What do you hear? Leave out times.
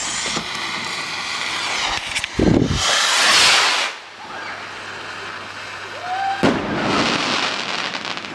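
Firework rockets.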